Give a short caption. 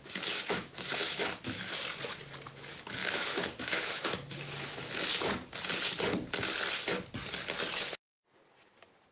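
Slime squeezed and kneaded by hand: a dense run of wet crackling and popping.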